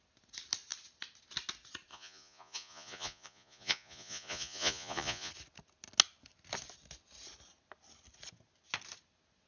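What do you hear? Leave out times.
Hands rustling and scraping cardboard packaging as a thin paper card is worked out of a toy's cardboard box. The noise comes in two long stretches of dense scratchy handling.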